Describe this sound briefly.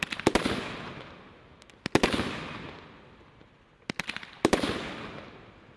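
Brothers Diamond Princess Category 2 combination roman candle barrage firing shot after shot.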